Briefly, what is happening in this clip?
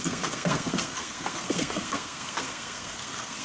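Handling noise from a plastic-coated steel Irector pipe and its plastic joint being fitted together: scattered clicks and rubbing.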